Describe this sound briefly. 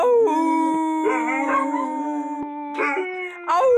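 Three dogs, a Black Mouth Cur, a Redbone Coonhound and a Catahoula, howling together in long overlapping howls. One holds a steady note while the others slide up and down in pitch.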